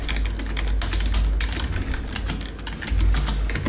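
Typing on a computer keyboard: an irregular run of quick key clicks as a short phrase is typed.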